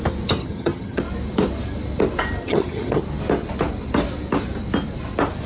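A large kitchen knife knocking repeatedly against the hard baked crust over a whole fish, cracking it open: a steady run of sharp knocks, about two to three a second.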